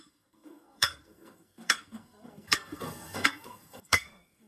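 Hammer blows on steel, six sharp ringing strikes a little under a second apart.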